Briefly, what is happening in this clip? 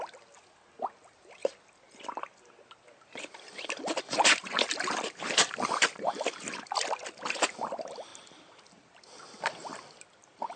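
Koi carp feeding from a hand at the pond surface.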